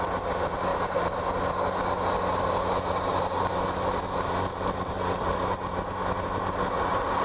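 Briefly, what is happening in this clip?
A car driving steadily, its engine giving a constant drone that neither rises nor falls in pitch.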